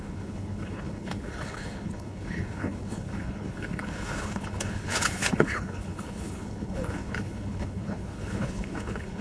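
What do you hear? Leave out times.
A car running while parked, heard inside the cabin as a steady low hum, with a few soft clicks and rustles on top.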